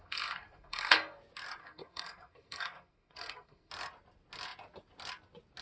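Hand socket ratchet wrench clicking in short repeated strokes, a little under two a second, as a bolt on a motorcycle's exhaust mount is loosened.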